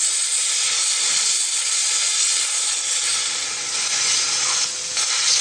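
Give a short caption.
Plasma cutter hissing steadily as its arc cuts through a car's suspension control arm to free the silent-block bushings.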